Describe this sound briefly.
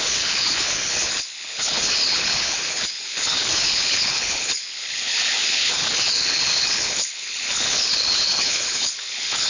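Handheld electric circular saw making a series of short cuts, groove after groove, across a hardwood stair tread.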